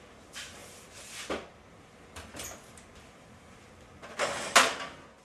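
A kitchen oven being loaded: a few short knocks and scrapes of a metal sheet pan and the oven door, the loudest a clatter about four and a half seconds in, then the sound cuts out just before the end.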